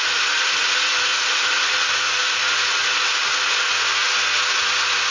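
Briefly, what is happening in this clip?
Vitantonio personal blender running steadily at full speed, its motor whirring as the blades purée boiled broad beans with liquid into a smooth soup.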